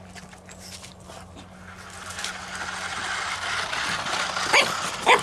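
Toy RC car's electric motor and gears whirring as it drives over grass, growing louder toward the middle. Near the end, two short barks from the pug puppy chasing it.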